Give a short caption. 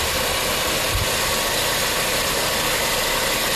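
Acura TSX engine idling steadily with the accessory belt and the freshly resealed power steering pump turning, with no wheezing from the pump.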